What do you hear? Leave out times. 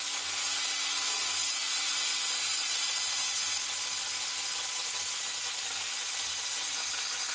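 Foredom flex-shaft rotary carving tool with a burr running steadily with a whine as it grinds wood.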